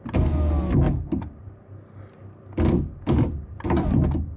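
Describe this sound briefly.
Electric window regulator motor in a Saab 9-3 rear door, running several times with its whine rising and falling, between many sharp clicks and knocks from the regulator and cable. The mechanic suspects a stray piece of broken glass in the mechanism is causing the knocking.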